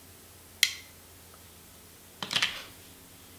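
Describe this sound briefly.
Hands handling small paper butterflies and pressing them onto cardstock: a few short paper rustles and taps.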